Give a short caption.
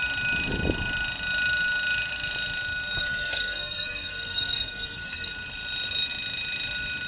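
Level-crossing warning bell ringing steadily, signalling an approaching train.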